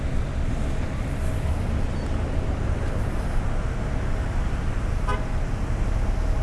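Outdoor ambience dominated by wind buffeting the microphone: a heavy low rumble that rises and falls in gusts. Under it runs a faint steady tone, and there is one brief short tone about five and a half seconds in.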